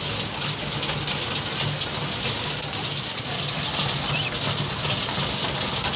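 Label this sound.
rain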